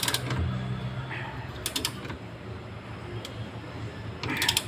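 Socket ratchet wrench clicking on the shaft nut of a washing machine's inverter motor rotor. It comes in three short bursts of rapid clicks: at the start, about two seconds in, and near the end.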